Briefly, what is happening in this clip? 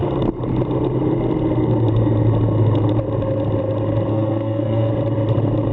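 Adventure motorcycle engine running steadily while riding a gravel road, under heavy wind and road noise. The engine note shifts up and down a few times as the throttle changes.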